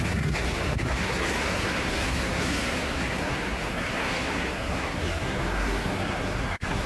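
Wind on the microphone over a steady wash of sea against the breakwater, with a few low gusts in the first second. The sound cuts out for an instant near the end.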